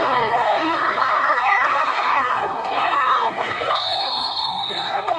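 Many spectators shouting and cheering over one another during a youth football play. A single high, steady whistle blast sounds for about a second, a little after the midpoint.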